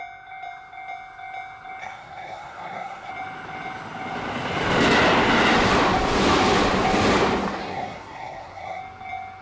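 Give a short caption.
Japanese level-crossing warning bell ringing in a steady repeating ding.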